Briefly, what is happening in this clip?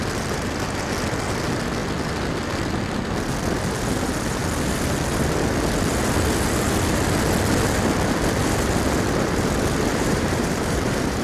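Steady loud rush of wind and airflow over a camera mounted under a flying radio-controlled model plane, with its motor and propeller running underneath.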